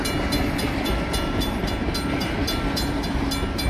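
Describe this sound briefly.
Freight cars of a mixed freight train rolling steadily through a grade crossing, wheels rumbling on the rails. Over it the crossing's Safetran mechanical bell rings in fast, even strokes.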